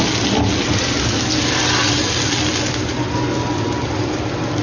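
Hot-oil tadka of cumin, garlic and green chilli sizzling as it is poured into cooked moong dal. The hiss is steady, loudest a second or two in, with a short knock of the pan about half a second in.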